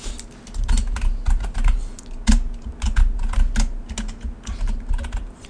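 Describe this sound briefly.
Typing on a computer keyboard.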